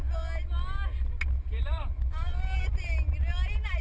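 Car running inside the cabin: a steady low rumble of engine and road noise, with a woman talking over it.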